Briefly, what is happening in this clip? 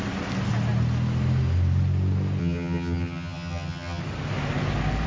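Street traffic: small motorcycle and tricycle engines running and passing close by.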